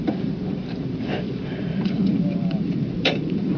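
Light clicks and knocks of a paramotor's metal frame and prop cage being handled on a vehicle hitch carrier, with one sharper click about three seconds in, over a steady low rumble.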